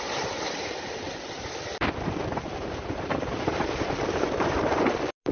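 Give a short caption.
Waves breaking and washing over seaweed-covered shore rocks, with wind rumbling on the microphone.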